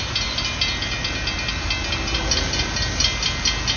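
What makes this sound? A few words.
crossing bell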